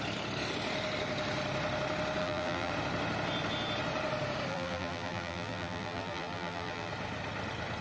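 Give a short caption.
Al-Ghazi tractor's diesel engine running steadily while its hydraulics raise a tipping trolley loaded with sand.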